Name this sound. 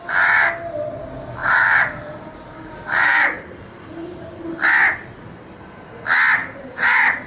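crow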